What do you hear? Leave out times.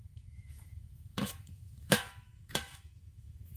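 Kitchen knife chopping green chillies on an aluminium pot lid, the blade striking the metal in about five sharp, irregularly spaced knocks.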